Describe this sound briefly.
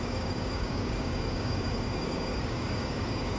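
Steady flight-deck noise of a Boeing 737-700 in flight on approach: an even rush of airflow mixed with its CFM56 jet engines running at constant power, with a thin steady high tone over it.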